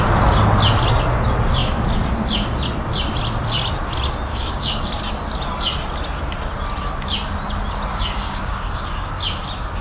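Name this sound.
birds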